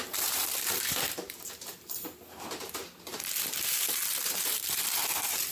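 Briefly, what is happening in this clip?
Plastic packaging bags crinkling and rustling in uneven stretches as packed parts are handled, with a few sharp knocks and clicks.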